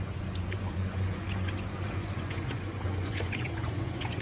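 Footsteps wading through shin-deep floodwater in a street, the water sloshing and splashing irregularly with each step, over a steady low hum.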